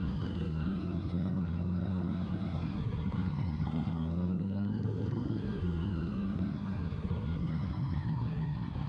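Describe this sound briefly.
Harley-Davidson Street 500's liquid-cooled V-twin engine running under way.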